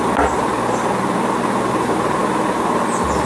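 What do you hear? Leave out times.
Steady whir of a ceiling fan.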